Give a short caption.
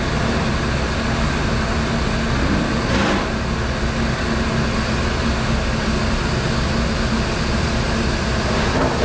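Commercial conveyor dishwasher and dish-room machinery running with a steady hum and rushing noise. A few brief clattering knocks come through.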